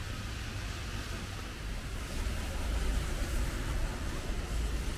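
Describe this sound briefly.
Rainy-day street ambience.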